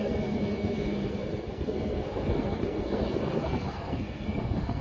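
Class 390 Pendolino electric train pulling slowly out of the platform: a steady electric hum with fainter higher whines from its traction equipment over rumbling wheel noise, fading slightly as it draws away.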